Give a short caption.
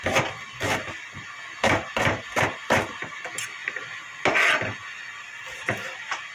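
Kitchen knife slicing green onion on a plastic cutting board.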